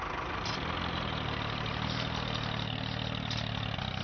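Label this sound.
tractor engine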